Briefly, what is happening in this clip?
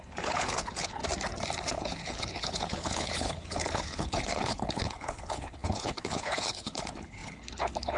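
Knife cutting through packing tape and plastic wrap on a cardboard box, with the cardboard and plastic crackling, scraping and tearing in irregular bursts as the box is pulled open.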